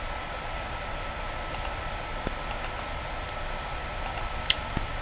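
A handful of computer mouse clicks, several heard as quick pairs of ticks (button press and release), over a steady background hiss with a faint thin tone.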